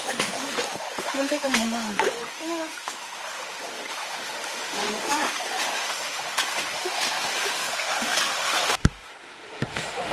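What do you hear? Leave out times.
Feet splashing and crunching through a shallow, rocky stream over running water, with faint voices.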